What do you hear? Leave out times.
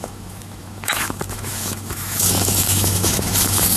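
Hands handling a paper cutout.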